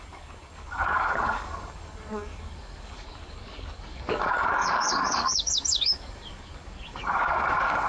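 A flying insect buzzing close to the microphone, passing three times for about a second each. A songbird sings one quick, rapidly repeated trilled phrase in the middle.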